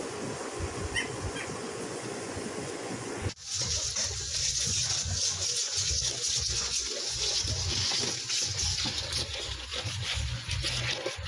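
Steady background noise with a few faint chirps, then, from about three and a half seconds in, newborn Belgian Malinois puppies nursing: many quick squeaks, suckling clicks and rustling, louder than before.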